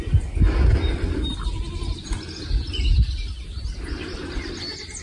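Rural outdoor ambience: faint bird chirps over an uneven low rumble on the microphone, loudest in the first second and again about three seconds in.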